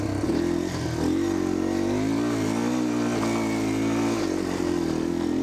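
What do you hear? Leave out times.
Yamaha TTR230's single-cylinder four-stroke engine running under load as the bike climbs a rocky trail, the revs rising and falling continually with the throttle.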